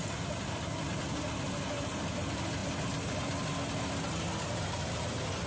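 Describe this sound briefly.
New Holland combine harvester running steadily as it cuts and threshes standing grain: a loud, even machine din of engine and threshing gear, with a faint steady hum underneath.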